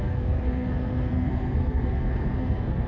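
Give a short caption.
A JR 209 series 500-subseries electric train running between stations, heard from inside a passenger car: a steady rumble of wheels on rail and the car's running gear, growing slightly louder over the span.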